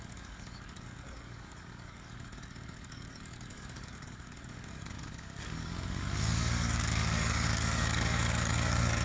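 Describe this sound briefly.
Paramotor engine and propeller running.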